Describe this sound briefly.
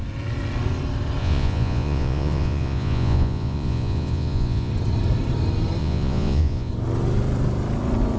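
Dune buggy engine running hard, heard from on board, its pitch rising and falling again and again as the throttle opens and closes.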